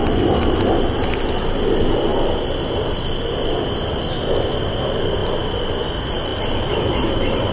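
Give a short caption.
Tropical forest insect chorus: several steady high-pitched drones at different pitches, with a fast repeating chirp over them.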